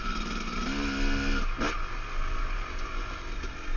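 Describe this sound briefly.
Yamaha YZ250 two-stroke dirt bike engine revving up and down with constant throttle changes while riding a bumpy trail, with scattered knocks and rattles from the bike over the ground.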